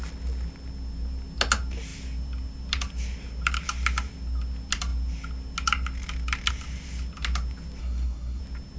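Computer keyboard typing: short runs of quick keystrokes with pauses between them, over a low steady hum.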